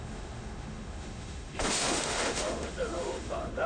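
A single sharp knock about one and a half seconds in, on a small video camera wrapped in foam and tape and heard through its own microphone, with a brief rattle dying away after it.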